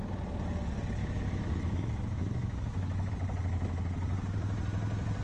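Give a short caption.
ATV engine heard from on board while riding a dirt trail, its pitch rising and falling as the throttle is opened and eased.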